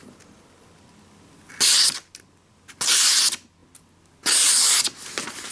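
Splitman multitool's plain-edge knife blade, its edge freshly touched up on a sharpener, slicing through a sheet of paper: three quick cutting strokes, each about half a second long, about one and a half, two and a half and four seconds in.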